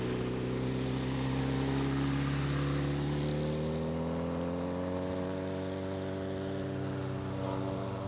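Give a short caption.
Motorcycle engines passing through a tight bend one after another, their pitch falling and rising as the riders roll off and accelerate out of the corner.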